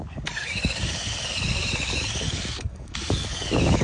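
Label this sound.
drill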